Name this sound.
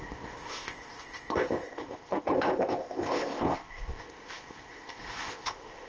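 wood lathe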